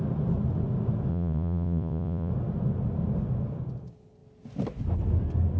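Cabin noise of a Mini Cooper SE electric car at about 110 km/h: a steady low tyre and road rumble on winter tyres. About three and a half seconds in it drops away briefly, then the car pulls away again from low speed, with the rumble returning and the electric motor's rising whine starting near the end.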